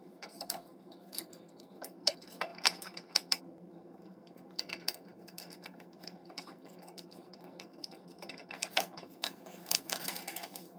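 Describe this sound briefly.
Clicks, taps and clinks of metal parts and hand tools being handled while a guard-and-featherboard assembly is fitted to a jointer, played at triple speed.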